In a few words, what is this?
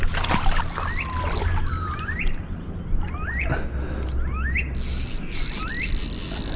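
fishing reel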